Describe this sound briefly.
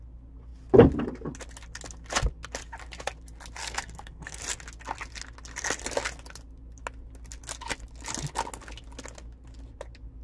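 A foil trading-card pack wrapper crinkling and tearing as it is opened by hand, with irregular crackles, rustles and a few sharper clicks from the cardboard box being handled.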